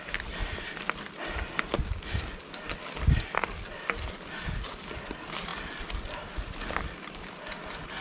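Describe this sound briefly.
Mountain bikes climbing over hexagonal concrete pavers: irregular knocks, clicks and rattles from the bike, with occasional low thumps.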